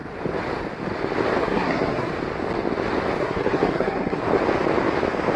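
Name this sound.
wind noise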